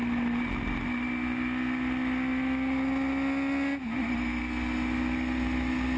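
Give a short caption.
Formula BMW race car's 1.2-litre BMW four-cylinder engine at high revs, heard onboard at racing speed.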